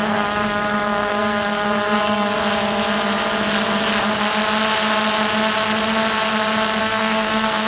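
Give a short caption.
Hubsan H109S X4 Pro quadcopter's motors and propellers, heard close up from its onboard camera: a steady, loud buzzing whine made of several tones.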